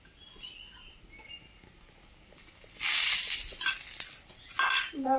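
Ghee spooned onto a hot iron griddle over a wood fire, sizzling for about a second and a half starting about two and a half seconds in, then one sharp metal clink of the spoon against the steel ghee cup.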